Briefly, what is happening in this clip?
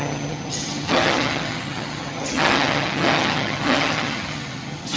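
Steel factory hall noise: a steady machinery rumble broken by a series of echoing thuds and clanks, about seven of them.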